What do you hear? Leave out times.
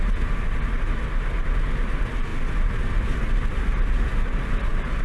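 Road noise heard from inside a moving car: a steady low rumble of engine and tyres, with two brief swishes standing out.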